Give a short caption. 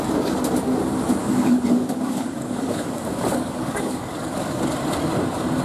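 A Class 37 diesel locomotive's English Electric V12 engine running as a coupled pair of Class 37s moves slowly off at low speed.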